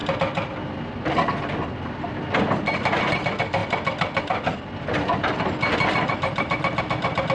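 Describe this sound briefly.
Hydraulic breaker on a Caterpillar 320B excavator hammering limestone in rapid repeated blows, with short pauses, over the excavator's diesel engine.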